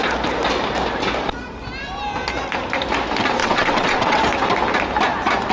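Badminton rally on an indoor court: sharp racket strikes on the shuttlecock and quick footsteps, with shoe squeaks on the court mat about one and a half seconds in. Strikes and steps come thicker in the second half, over the hum of the hall and voices.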